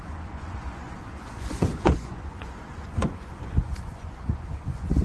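Car doors being handled: a run of clunks and knocks starting about one and a half seconds in, the loudest near the start of the run. Under them is a steady low rumble of wind on the microphone.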